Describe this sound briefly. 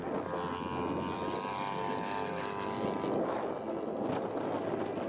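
Radio-controlled model aerobatic plane's engine and propeller running steadily as it flies low past and climbs away.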